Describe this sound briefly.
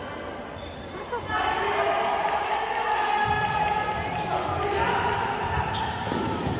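A basketball dribbling and sneakers squeaking on an indoor court as players run the floor, with voices calling out in the echoing hall.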